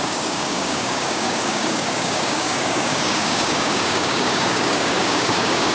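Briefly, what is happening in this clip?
Rushing water of a small mountain waterfall and the rocky creek below it, a steady hiss.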